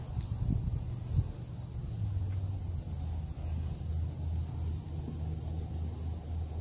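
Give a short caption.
A cricket-like insect calling from the vegetation in a high-pitched trill of fast, even pulses, over a steady low rumble.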